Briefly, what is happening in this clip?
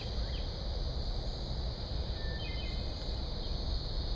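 Outdoor garden ambience: a steady high-pitched insect drone.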